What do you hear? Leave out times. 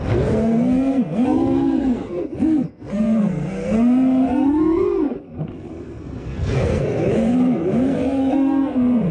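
Onboard sound of a 5-inch FPV freestyle quadcopter: its four Hypetrain Le Drib 2450kv brushless motors and Dal Cyclone 5050 props whining, the pitch swooping up and down with every throttle punch. The whine drops away briefly at throttle chops.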